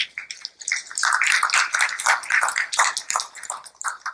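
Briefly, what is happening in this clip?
Scattered audience applause.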